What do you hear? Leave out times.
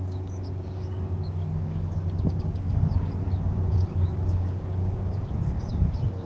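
Many small birds chirping, short quick high calls overlapping throughout, over a steady low rumble.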